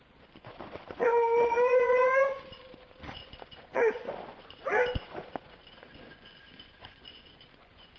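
Coonhound baying: one long drawn-out bawl, rising slightly in pitch, then two short barks about a second apart.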